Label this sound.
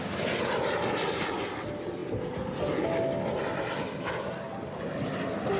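jet aircraft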